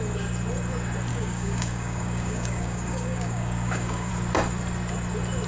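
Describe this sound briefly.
Steady low electrical hum of studio equipment.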